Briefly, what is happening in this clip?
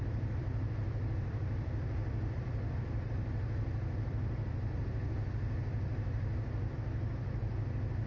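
Stationary diesel passenger train idling at the platform: a steady low engine drone with a constant hum that does not change.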